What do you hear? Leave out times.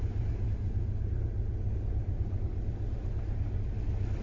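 Steady wind rumble on the microphone over the wash of sea waves.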